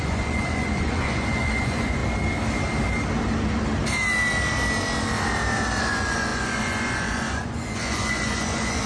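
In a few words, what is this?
polishing wheel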